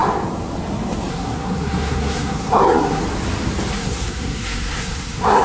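A man's short voiced exhales as he works out, three of them about two and a half seconds apart, in time with repeated reverse lunges and kicks.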